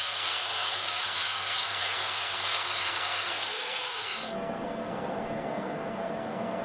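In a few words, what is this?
angle grinder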